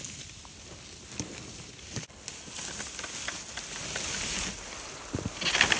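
Old barbed wire being pulled and handled through brush and grass: rustling and scraping with small clicks, loudest a little before the end.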